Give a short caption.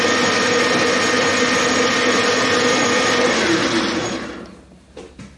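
Metal lathe running with its tool facing a large spinning metal disc, a loud steady whine over a noisy hiss.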